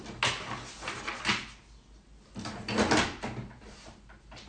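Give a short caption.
Sheets of paper rustling and the lid of a Canon inkjet all-in-one printer-scanner being lifted and shut, in several short separate bursts.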